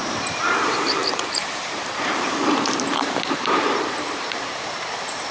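Birds calling outdoors: short, repeated arched calls with faint high chirps over them. A little past two and a half seconds in come three sharp clicks or taps close together, the loudest sounds.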